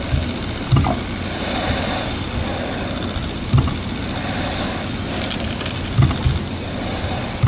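Force Touch trackpad of a 2016 15-inch MacBook Pro being clicked by a finger: a few short, soft clicks with a low thump, a second or more apart, over faint room hiss.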